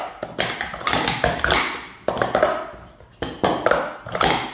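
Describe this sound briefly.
Plastic sport stacking cups (Speed Stacks) clattering and clacking as they are stacked up and down at speed through a Cycle sequence: rapid runs of clicks in bursts with short breaks between stacks.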